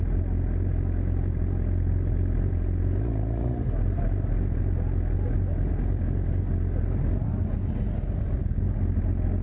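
Motorcycle engine running steadily at low speed, heard from the rider's own bike, with a low, even rumble.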